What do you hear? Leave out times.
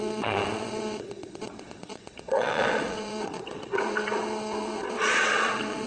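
Steady electrical hum under a run of loud, irregular sounds from a lifter setting up and squatting a heavy barbell in a rack: hard breaths and effort noises, ending in a grunt and a sigh.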